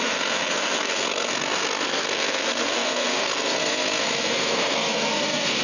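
Several go-karts with Briggs & Stratton Animal single-cylinder four-stroke engines racing at full throttle, a steady blend of overlapping engine noise as the pack passes.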